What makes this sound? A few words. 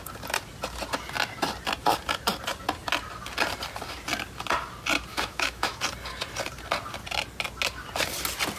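scissors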